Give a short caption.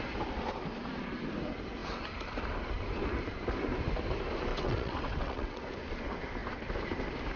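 Mountain bike ridden down a dirt forest singletrack: wind noise on the handlebar camera's microphone over the tyres rolling on dirt, with frequent short clicks and rattles from the bike.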